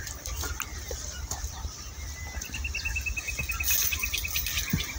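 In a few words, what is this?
insect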